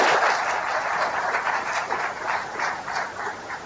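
Audience applauding, loudest at the start and gradually thinning out.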